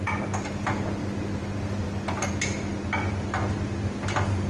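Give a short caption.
Irregular sharp metallic clinks and taps as a hammer and a wrench work on the steel flange and coupling under a vertical electric motor, over a steady low hum.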